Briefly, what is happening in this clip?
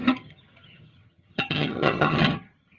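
Metal plate clattering and clinking against a metal cooking pot as it is set on as a lid: three bursts of ringing metal clanks.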